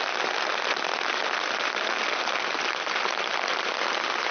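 Heavy rain falling on a tent's fabric, heard from inside the tent: a dense, steady patter of countless drop impacts.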